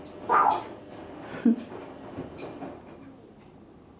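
Congo African grey parrot making two short calls: a hoarse, noisy one about half a second in and a brief note gliding downward a little over a second later, followed by a few faint soft sounds that die away.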